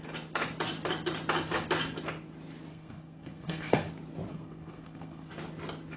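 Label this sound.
telescope mount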